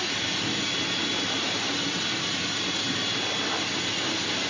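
Hose-fed pet grooming dryer running steadily, blowing air onto a wet dog's coat: an even rushing of air with a thin high whine.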